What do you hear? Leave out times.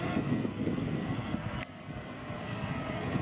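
Scania tractor unit's diesel engine running loud and steady as the tipper truck moves on soft, muddy ground.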